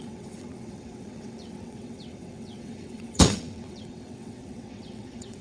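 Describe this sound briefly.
Steady low hum from a standing WAP5 electric locomotive.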